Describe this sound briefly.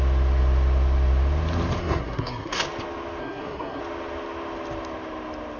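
Four-wheel drive's engine running at low revs as it crawls slowly over rocks.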